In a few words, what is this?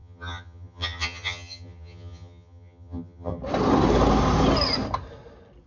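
power drill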